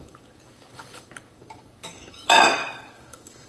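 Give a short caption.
Steel knives and forks clinking and scraping on ceramic dinner plates as steak is cut and eaten. The clinks and scrapes are irregular.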